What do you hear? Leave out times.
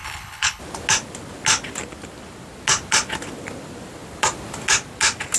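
Metal tin snips cutting through the wires of welded steel mesh one at a time.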